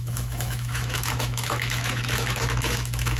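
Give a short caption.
Plastic packaging of embroidery floss crinkling in quick, irregular bursts as the packs are handled.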